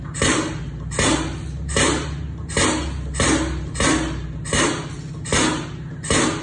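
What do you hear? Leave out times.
Engine oil priming machine pumping oil into the engine.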